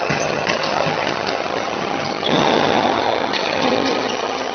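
Indoor futsal game play: the ball knocks off feet and the court floor a few times, and about halfway through a player's shoe gives a squeak lasting about a second on the hard court.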